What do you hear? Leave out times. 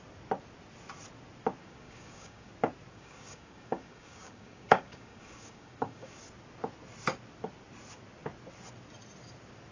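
Chisel blade being stroked repeatedly on a leather strop.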